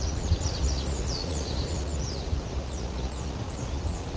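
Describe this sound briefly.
Songbirds singing in the forest canopy: series of high-pitched chirps, quick trills and short downward-sweeping notes, over a steady low rumble.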